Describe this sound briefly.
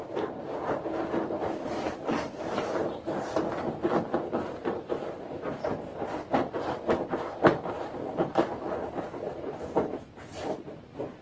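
Long-handled brush broom scrubbing a soapy, foam-covered carpet in repeated short strokes.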